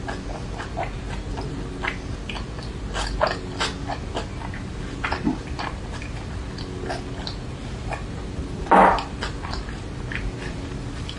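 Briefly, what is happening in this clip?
Close-miked chewing of a mouthful of cheeseburger: a run of soft, irregular mouth clicks and smacks.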